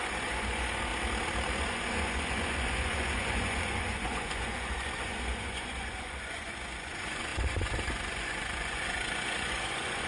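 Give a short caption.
Racing kart engine heard from on board, running under load with its pitch rising and falling as the throttle opens and closes through the corners. A few short thumps cut through.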